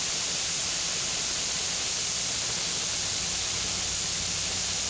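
Heavy rain hitting the roof and windshield of a moving car, heard from inside the cabin as a loud, steady hiss, with a low hum of engine and road underneath.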